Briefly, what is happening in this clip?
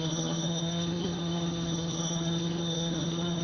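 Quadcopter's electric motors and propellers whining steadily at a hover, heard from a camera mounted on the quadcopter itself.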